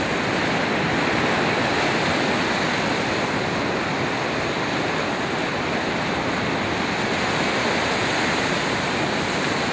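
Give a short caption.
Ocean surf breaking on a sandy beach.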